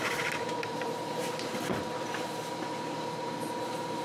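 A steady mechanical hum with a thin high whine running through it, with a few faint clicks near the start and one sharper tap about two seconds in.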